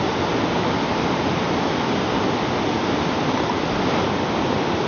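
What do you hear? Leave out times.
River water rushing, a steady even noise with no break.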